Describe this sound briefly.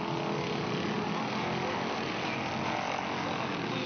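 Pure Stock race car engines running hard as the cars lap the oval, a loud, steady, unbroken engine noise.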